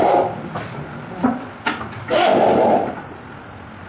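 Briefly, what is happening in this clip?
A handheld tool working the wood of a plywood box frame, in three short, loud, scratchy bursts with quieter scraping between them.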